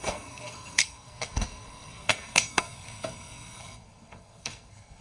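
Metal kitchen utensils knocking and clinking against a pan and the gas stove: a scattered series of about eight sharp clicks, over a steady hiss that drops away about three and a half seconds in.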